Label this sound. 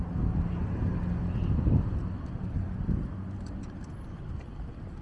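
car engine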